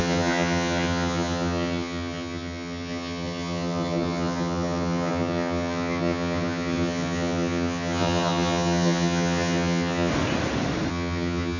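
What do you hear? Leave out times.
Ocean surf breaking on a sandy beach.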